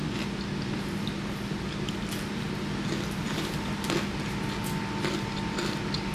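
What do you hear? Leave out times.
Hot Cheetos being chewed: a scatter of short, crisp crunches over a steady low hum.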